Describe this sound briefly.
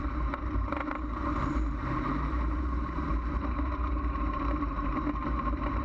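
Dirt-track race car's engine running hard at a steady pitch, heard from inside the car's cockpit during racing laps.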